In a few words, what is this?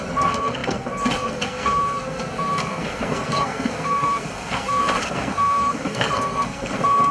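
excavator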